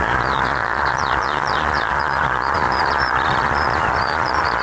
Contención Island Day 53 outer southwest - Walking to the sounds of Contención Island Day 53 Friday February 26th
The Drive Moor Place woodlands Oaklands Avenue Oaklands Grandstand Road Town Moor
A skylark murmers
reluctant to sing
in February sunshine
Flows of people
crisscross the moor
Jackdaw and common gull stand
as crows lumber into the wind
26 February 2021, 10:35